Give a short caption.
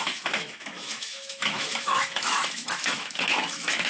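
Border terrier puppy playing, with short whimpers and yips among a busy run of scuffling and quick clicks on the tiled floor.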